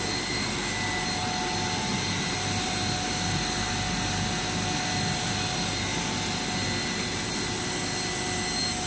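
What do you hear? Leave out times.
Plastic pipe extruder line running: a steady mechanical hum with several constant whining tones from its motors and pumps.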